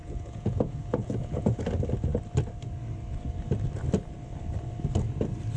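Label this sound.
boat deck knocks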